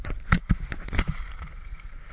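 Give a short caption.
Wind rushing over an action camera's microphone while skiing downhill, with the skis hissing and scraping over packed snow.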